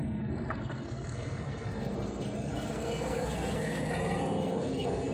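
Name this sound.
motorcycles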